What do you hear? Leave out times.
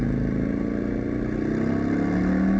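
Harley-Davidson touring motorcycle's V-twin engine under way, heard from the rider's seat.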